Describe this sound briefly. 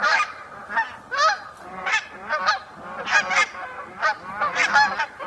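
A flock of geese honking as they fly overhead.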